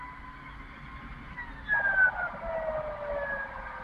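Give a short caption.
Ambulance siren wailing.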